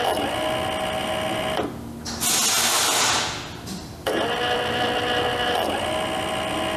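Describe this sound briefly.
Small electric motor of a forage harvester's sharpening-stone actuator whining as it drives the stone rod to and fro.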